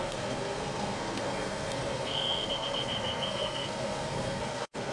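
Steady rushing outdoor background noise, with a referee's pea whistle trilling for about a second and a half in the middle, fading as it goes. The sound cuts out for an instant near the end.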